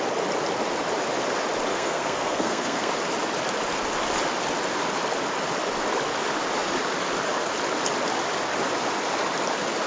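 Steady rushing of a river's flowing water, an even wash of noise with no breaks.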